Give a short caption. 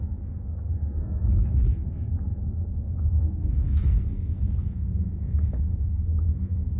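Road and engine rumble inside a moving taxi's cabin, steady and low.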